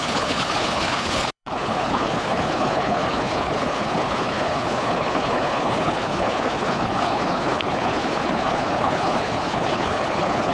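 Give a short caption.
Steady rush of muddy floodwater, the creek running high in flash flood over rock ledges and shallow rapids.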